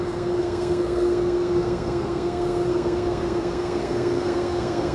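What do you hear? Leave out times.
Train locomotive standing at a station platform, a steady mechanical drone with a held humming tone that grows louder through the first two-thirds.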